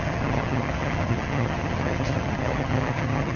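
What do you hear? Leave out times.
2007 Carrier central air-conditioner condensing units running, their Copeland scroll compressors and condenser fans giving a steady hum and an even rush of air.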